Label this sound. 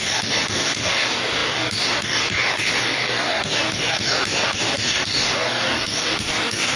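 forging hammer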